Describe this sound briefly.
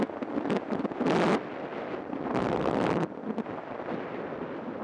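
Wind buffeting the microphone of a camera mounted on a moving motorcycle.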